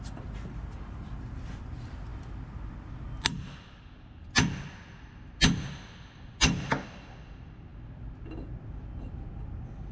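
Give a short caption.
Hammer striking a steel pipe used as a driver to seat a new ball bearing in a Hale fire pump's bearing housing.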